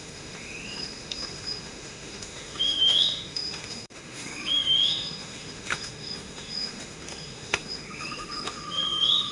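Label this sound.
birds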